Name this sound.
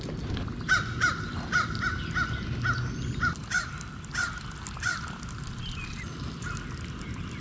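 crow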